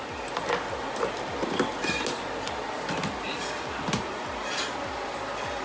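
Kitchen handling noises: a sharp knock right at the start, then scattered light clicks and taps as food containers are put into a refrigerator and a wooden cupboard is opened.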